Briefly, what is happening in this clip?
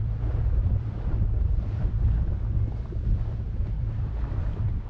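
Wind buffeting the microphone over the steady low drone of a motorboat's engine, with water washing against the hull.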